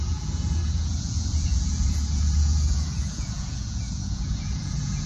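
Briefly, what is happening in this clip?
Outdoor garden ambience: a steady high hiss over a low rumble.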